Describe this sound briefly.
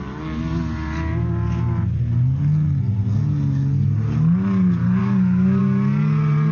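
Several autocross cars racing on a dirt track, their engines revving hard, with the pitch climbing and dropping again and again through gear changes as they slide around a bend. More than one engine is heard at once.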